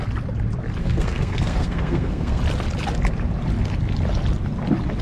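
Small waves lapping and sloshing against a kayak's hull, with scattered light ticks.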